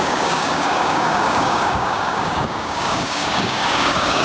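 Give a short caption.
Road traffic passing on a wet road: the tyre hiss swells and fades as cars go by, over steady wind noise on the microphone.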